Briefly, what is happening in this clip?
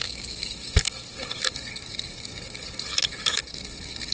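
Sound picked up underwater by a submerged fishing camera: a faint steady hiss.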